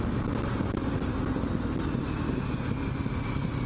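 Triumph Street Scrambler's 900 cc parallel-twin engine running steadily under load in full third gear through a bend.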